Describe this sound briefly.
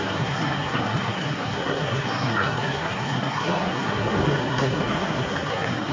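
A vehicle engine idling with a steady low hum under outdoor street noise.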